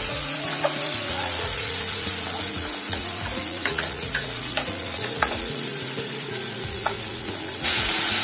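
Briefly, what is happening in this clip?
Chicken pieces and onion-tomato masala sizzling in oil in a nonstick wok while a spatula stirs and scrapes through them.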